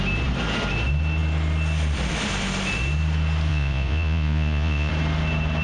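A motorized machine running steadily with a low hum, under a continuous high-pitched warning beep. The hum changes about a second in and again near the three-second mark.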